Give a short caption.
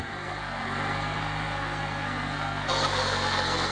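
Small compact tractor's diesel engine running steadily under load while pulling a tine cultivator through dry soil. The engine note shifts abruptly a few times.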